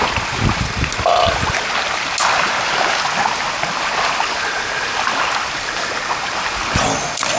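Steady outdoor background hiss with a few sharp clicks, and low thumps near the start.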